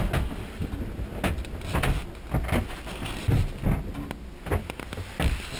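Scattered, irregular knocks and clunks inside a small sailboat's cabin, about eight in all, the sharpest about three and a half seconds in, over a faint low background with the wind muffled.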